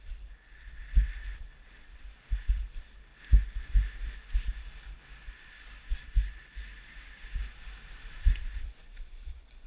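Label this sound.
skis on snow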